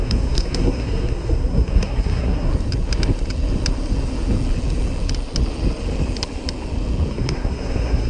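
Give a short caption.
Mountain bike descending a dirt and gravel trail at speed: tyres rumbling over the ground and wind buffeting the microphone, with frequent sharp clicks and rattles from the bike over bumps.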